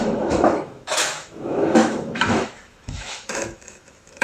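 Kitchen handling: a drawer sliding and a metal serving spoon clattering as it is taken out, a run of short scrapes and clatters. A sharp clink comes near the end.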